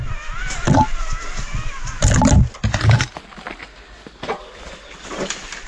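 Mountain bike rolling down a rough trail, with clattering knocks as the tyres and frame hit rocks and roots. The two loudest knocks come about a second and a half and about two seconds in. A wavering high tone sounds for a second or two near the start.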